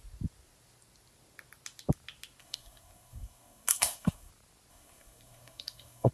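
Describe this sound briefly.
Small glass dropper bottles handled close up: scattered sharp clicks and taps of glass and plastic caps.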